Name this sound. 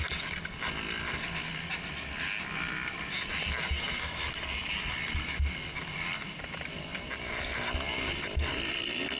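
dirt bike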